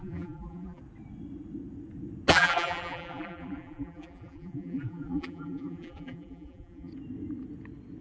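A single shot from a Chiappa Little Badger .22 long rifle single-shot folding rifle about two and a half seconds in, its report dying away over about a second and a half. Then light clicks of the break-open action being opened and handled for a reload.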